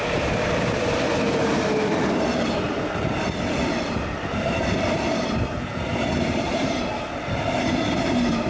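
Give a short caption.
DB class 112 electric locomotive and its double-deck coaches passing close by.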